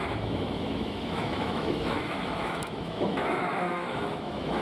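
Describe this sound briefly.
Interior noise of an electric commuter train car, a former Seibu unit.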